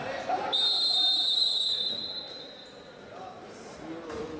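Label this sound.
whistle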